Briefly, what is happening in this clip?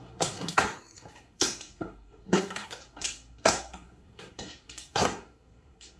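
Mahjong tiles clacking as players draw, set down and discard them on a felt-covered table.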